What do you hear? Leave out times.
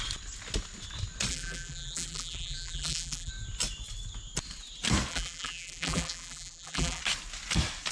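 Wood being chopped by hand with a blade.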